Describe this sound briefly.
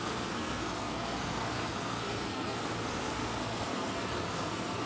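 Single-engine light aircraft's piston engine and propeller droning steadily inside the cabin, with rushing airflow, on approach to land.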